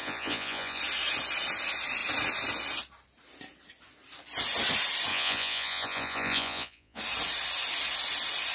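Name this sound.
spray can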